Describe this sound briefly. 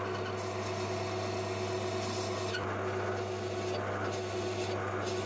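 Metal lathe running steadily with a motor hum while its parting blade scrapes shallow grooves into a spinning aluminium rod.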